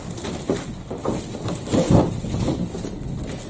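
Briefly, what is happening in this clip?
Clear plastic stretch film pulled off a roll and wrapped around a cardboard box, crinkling and crackling irregularly as the box is handled and turned.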